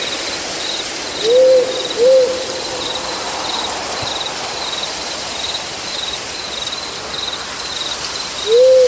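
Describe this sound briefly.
Night-forest ambience.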